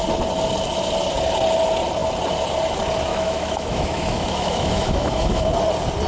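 A motor vehicle's engine running steadily: a low, even rumble with a steady higher tone over it.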